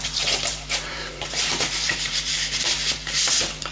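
Paper rustling and rubbing as a brown paper envelope is opened and sheets of vinyl stickers are slid out, with a louder rustle about three and a half seconds in.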